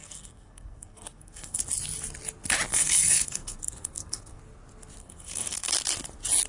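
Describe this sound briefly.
Printed plastic shrink-wrap sleeve being torn and peeled off a plastic toy capsule: several bursts of crinkly tearing.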